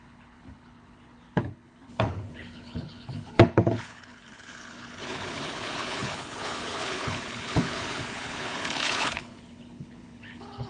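Dry feed pouring from a plastic bucket into a wooden feeder, a steady rush lasting about five seconds from midway, which then stops. Before it come a few sharp knocks and short animal calls.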